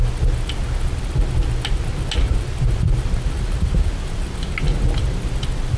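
Underwater ambience picked up through a camera's waterproof housing: an uneven low rumble with soft thuds, and several faint, scattered clicks.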